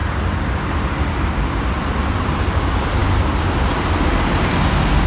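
Road traffic noise: vehicles passing on a nearby road make a steady rumble that grows a little louder near the end.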